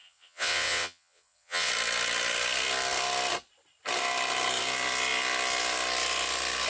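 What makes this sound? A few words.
drill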